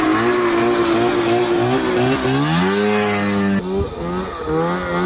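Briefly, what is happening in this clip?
Polaris 488 two-stroke twin engine of a custom racing lawn mower revving hard, its pitch rising and falling with the throttle as it is driven.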